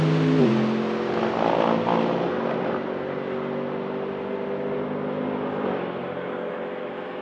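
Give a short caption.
Mercedes-AMG GT3 Evo race cars' naturally aspirated V8 engines at speed. One runs at high revs moving away.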